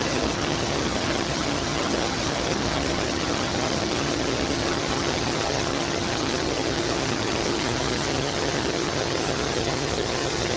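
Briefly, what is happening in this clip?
Steady rushing of the river Vis pouring over a weir cascade and through rapids.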